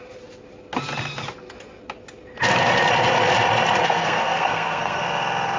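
Vorwerk Thermomix blade spinning at speed 5, chopping half an onion in the closed bowl. It starts abruptly about two and a half seconds in and runs steadily for about four seconds.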